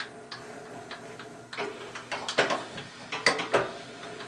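Knee of a Wells Index milling machine being worked by hand at its crank: a regular light ticking about three times a second, then several louder metal clunks from about two seconds in.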